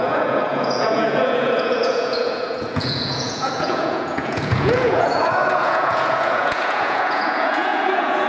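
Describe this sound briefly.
A futsal ball being kicked and bouncing on a hard sports-hall floor, with sharp echoing thuds among players' shouted calls that run on throughout.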